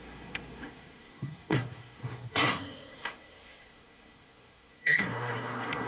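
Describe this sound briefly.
Microwave oven humming with a foil bag inside arcing: irregular crackles and sharp snaps.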